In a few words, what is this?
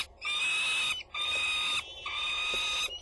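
peregrine falcon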